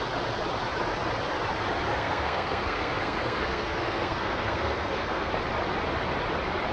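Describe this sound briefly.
Small creek waterfall: water spilling over stepped rock ledges into a shallow pool, a steady, even rush of falling and splashing water.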